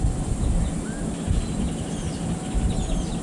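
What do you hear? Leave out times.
Outdoor ambience: scattered short, high bird chirps over a low, uneven rumble.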